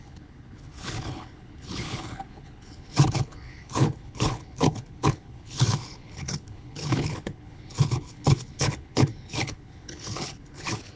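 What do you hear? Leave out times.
Flat metal spoon scraping fresh frost off the inside of a freezer.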